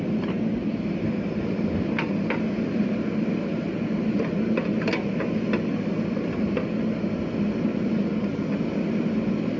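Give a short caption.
JCB 3DX backhoe loader's diesel engine running steadily under load while the backhoe arm digs and swings soil, with a few sharp clanks from the digging arm and bucket.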